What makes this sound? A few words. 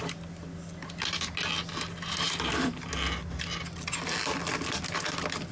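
clicking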